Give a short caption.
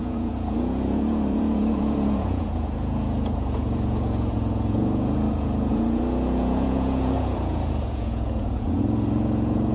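ATV (quad bike) engines running and revving, their pitch rising and falling again and again.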